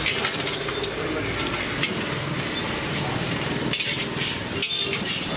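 Battered chicken pieces deep-frying in oil in a kadai with a steady sizzle, while a metal ladle clinks and scrapes against the metal pan several times.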